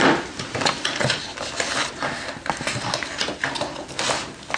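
Cardboard toy box being pulled and handled: irregular rustling, scraping and tapping of cardboard, with a louder rustle just after the start.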